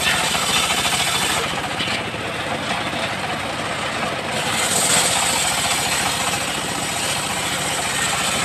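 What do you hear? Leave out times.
Homemade engine-driven table circular saw running steadily while its blade rips through a trembesi log.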